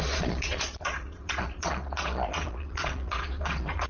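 A pug chewing a sticky, chewy sweet-potato and glutinous-rice-flour tart crust: quick, irregular wet mouth clicks and smacks, about three to four a second, as the dough takes a long time to chew.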